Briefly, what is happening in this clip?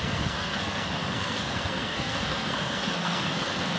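Small plot combine running while it cuts and threshes barley: a steady engine and machinery noise that grows gradually louder as the machine comes closer.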